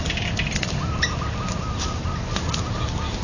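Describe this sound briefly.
Feathers being plucked by hand from a duck: a string of soft rustles and small tearing clicks.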